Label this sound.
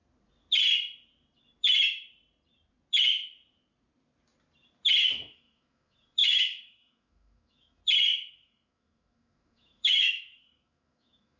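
budgerigar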